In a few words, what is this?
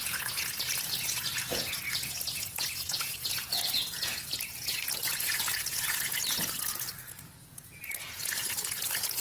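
water splashing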